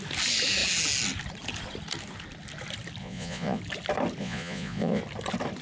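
A cast with a Lew's baitcasting reel: a hissing whir of line paying off the spinning spool for about a second. About one and a half seconds in comes a single sharp click, then a few soft knocks as the jerkbait is twitched back.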